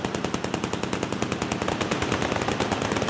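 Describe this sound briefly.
Many machine guns firing at once, a continuous dense rattle of overlapping automatic fire.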